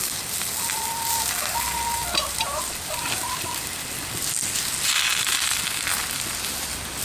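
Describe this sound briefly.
Oil sizzling and crackling on a hot tawa as potato-stuffed wheat-flour flatbreads shallow-fry.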